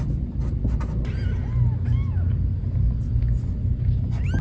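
Newborn kittens mewing: thin, high peeping cries, a few short ones between about one and two and a half seconds in, then louder ones near the end. A low steady hum runs underneath.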